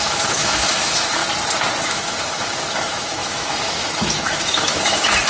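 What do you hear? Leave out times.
Cornstarch-coated chicken thigh pieces shallow-frying in hot oil in a wok.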